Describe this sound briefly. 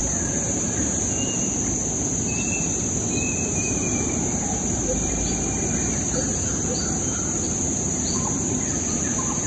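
Forest ambience: a steady, high-pitched insect chorus drones throughout, with scattered short bird calls and chirps over it.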